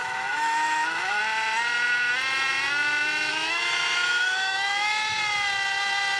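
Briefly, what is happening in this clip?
Golden Motor 5 kW 48 V brushless electric motor spinning an outboard lower unit in neutral with no load, giving a high whine.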